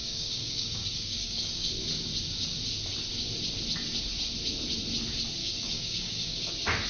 范姜祖堂, Xinwu Dist., Taoyuan City - Walking in the old house
Walking in the old house, traffic sound, Cicada cry, The plane flew through
Xinwu District, Taoyuan City, Taiwan, 26 July 2017